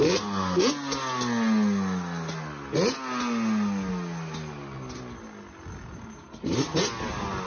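Yamaha Banshee's twin-cylinder two-stroke engine running, blipped four times: each rev climbs sharply, then falls slowly back toward idle.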